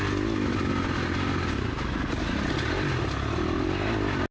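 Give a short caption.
Dirt bike engine revving up and down continuously as it is ridden along tight trail, its pitch rising and falling with the throttle.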